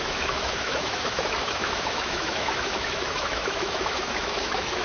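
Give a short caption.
Mountain stream running and splashing over boulders in small cascades, a steady rush of water.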